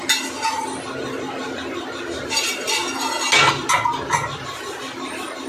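Dishes and utensils clinking: a few light, sharp clinks, with the loudest a little past the middle followed by two or three smaller ones.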